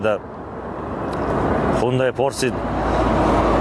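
A road vehicle approaching on the road, its noise growing steadily louder over about three and a half seconds.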